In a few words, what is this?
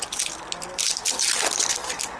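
card pack wrapper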